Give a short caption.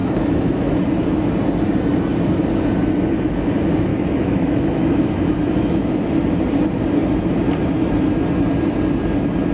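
Steady cabin noise inside an Airbus A320 on final approach: a constant rush of engine and airflow noise with a low drone.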